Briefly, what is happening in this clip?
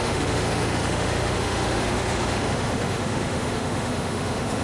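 Semi-truck diesel engine heard from inside the cab as the truck slows and is downshifted, the engine note stepping in pitch between gears.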